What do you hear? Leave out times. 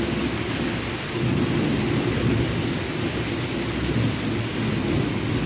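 Long roll of thunder rumbling over a steady hiss of rain.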